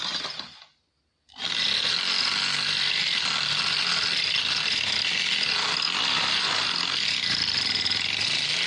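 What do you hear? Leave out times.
Corded electric drill running, its bit cutting into a metal exhaust flange to enlarge a bolt hole.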